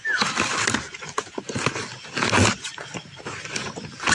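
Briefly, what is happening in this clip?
A motorcycle riding over a rough dirt track, with irregular rattling and knocking from the bike and its load as it jolts over the bumps.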